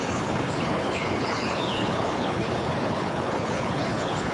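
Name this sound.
river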